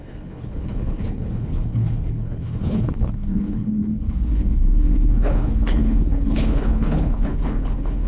Aufzug im Rathaus Neukölln, bis zu 6. Stock und zurück